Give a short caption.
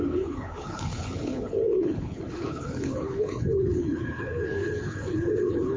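Pigeons cooing repeatedly, one soft warbling coo after another.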